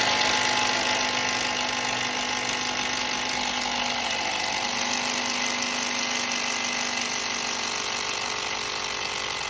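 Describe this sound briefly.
Cordless drill boring a latch hole into the edge of a wooden panel door with a long wood bit.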